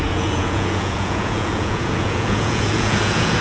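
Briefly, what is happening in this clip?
City bus running through traffic, heard from inside: a steady engine hum with road and traffic noise.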